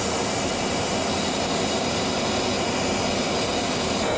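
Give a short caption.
Jet aircraft engine noise: a steady rush with high whining tones, jumping abruptly in level and tone several times where shots are cut together.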